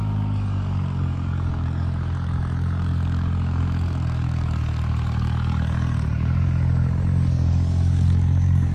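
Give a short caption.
Two modified tractors' diesel engines, of 50 hp and 55 hp, running steadily side by side.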